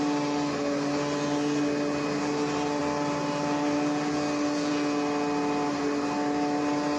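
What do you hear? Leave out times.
CNC flatbed cutting machine running through a cut: a steady hum of several tones, with some motor tones switching on and off as the head moves.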